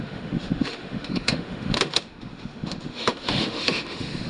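Screwdriver scraping and clicking in the screws of a battery charger's case as it is unscrewed, with knocks as the box is handled and turned over on the bench. The sharpest clicks come about two seconds in.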